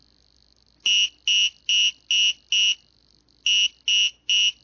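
Active buzzer on an Arduino breadboard beeping: two runs of five short, high-pitched beeps, about two a second, with a brief pause between the runs. This is the alarm sounded by pressing the joystick's select switch.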